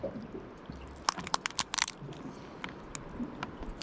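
Knife cutting lengthwise through a crayfish (spiny lobster) shell to split it in half: a run of sharp cracks and crunches, thickest about a second in and again near the end.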